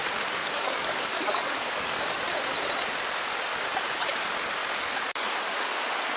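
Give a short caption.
Valley stream running, a steady rush of water.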